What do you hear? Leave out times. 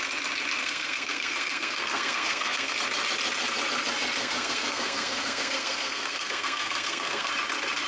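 Belt-driven metal lathe running while facing a rough-cut bar of stock in the three-jaw chuck.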